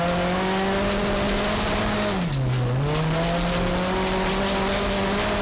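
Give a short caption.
Folkrace car engine heard from inside the cabin at racing speed, its revs climbing and falling over and over.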